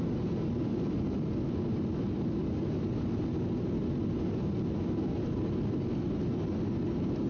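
Steady low rumble heard inside the cabin of a Boeing 737-800 rolling on the ground just after landing: the engines and the rolling airframe.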